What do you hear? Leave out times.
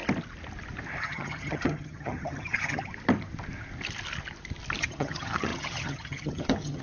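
Kayak paddling: a double-bladed paddle dipping and splashing, with irregular knocks. Wind buffets the microphone throughout.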